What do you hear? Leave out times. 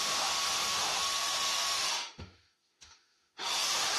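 Jigsaw cutting along a scribed line in a painted timber frame, running steadily with a faint whine.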